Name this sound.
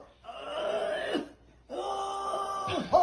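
fart noise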